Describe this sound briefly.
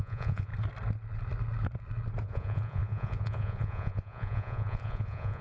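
Wind rushing over a handlebar-mounted action camera and a cyclocross bike's tyres rolling on a dirt course, with frequent small clicks and knocks as the bike rattles over bumps.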